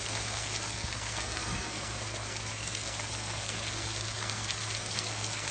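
Steady hiss of rain falling on floodwater, with a few scattered drip ticks and a constant low hum underneath.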